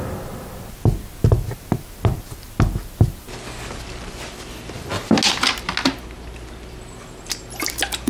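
Footsteps on a hard floor, six steps about two a second, then a plastic water bottle handled with a few sharp clicks and crackles. Near the end, gulps of water drunk straight from the bottle.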